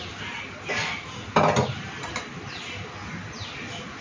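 Metal kitchenware clinking: a light knock about a second in, then a sharper clink about half a second later, over faint falling high chirps that repeat every second or so.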